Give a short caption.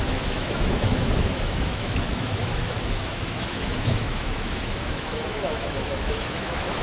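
Steady rain with several low rumbles of thunder, a thunderstorm heard through the scene.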